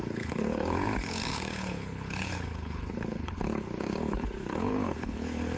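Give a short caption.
Racing ATV engine running hard, its revs rising and falling over and over with the throttle.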